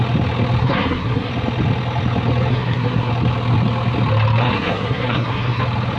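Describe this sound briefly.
JCB backhoe loader's diesel engine running steadily, swelling under load several times as the backhoe arm works. A few short knocks and scrapes come from the bucket pushing soil.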